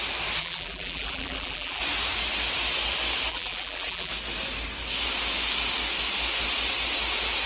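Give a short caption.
Carpet-cleaning extraction wand on an Everest 650 machine being stroked across carpet tile: a steady hiss of suction and spray over a low machine hum.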